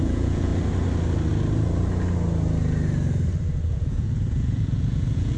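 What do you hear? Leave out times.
On-board quad (ATV) engine running, revving up and falling back several times to a lower, pulsing idle, with a few short sharp clicks.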